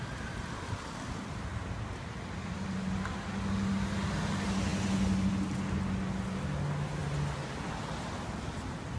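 City street traffic: cars driving past close by, loudest about three and a half to five and a half seconds in, over a low steady engine hum.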